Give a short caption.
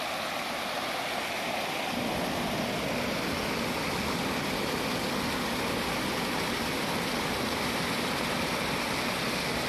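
Floodwater pouring over a concrete dam spillway: a steady rushing of falling, foaming water.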